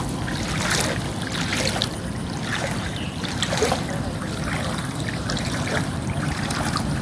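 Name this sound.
water splashing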